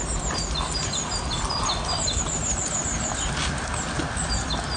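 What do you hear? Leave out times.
Small songbirds singing faintly: phrases of quick, high chirping notes, repeated with short pauses, over faint outdoor background noise.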